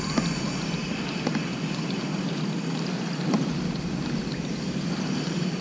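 Steady low background noise of a canoe on the water, with a few faint knocks.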